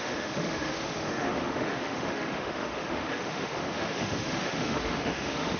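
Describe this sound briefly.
Tornado winds blowing hard, a steady dense rush with heavy wind buffeting on the microphone.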